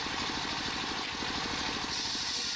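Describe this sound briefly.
A single-cylinder stationary diesel engine runs steadily, belt-driving a large circular saw blade.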